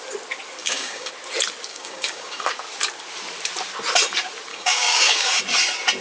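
Fingers mixing rice and chicken soup on a metal plate, giving scattered light clicks and scrapes against the plate, with a longer slurping eating sound about five seconds in as a handful goes to the mouth.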